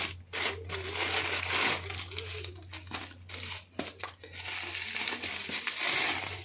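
Bubble wrap and plastic packaging crinkling and rustling in irregular handfuls as a parcel is unwrapped by hand, over a steady low hum.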